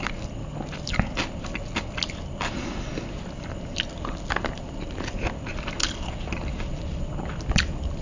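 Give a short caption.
Close-miked sounds of a person eating: quiet chewing with scattered sharp crunches of crisp food.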